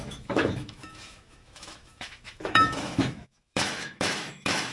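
Metal clinks and knocks of tools against a snowmobile clutch sheave as a new bushing is worked into its hub. One ringing metallic clink comes a little under 3 s in, and a run of sharp knocks follows near the end.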